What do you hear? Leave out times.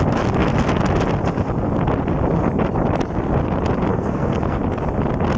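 Wind rushing over the microphone from a vehicle driving along a paved mountain road, a steady rumble of road and engine noise underneath.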